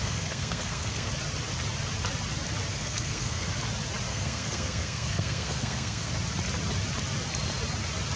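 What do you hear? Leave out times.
Steady outdoor background hiss with a low rumble underneath, unchanging throughout, broken by a few faint ticks.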